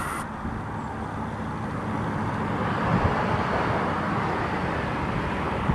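Train noise with clicks from the wheels cuts off abruptly about half a second in. A steady low outdoor rumble with a few soft low thumps follows.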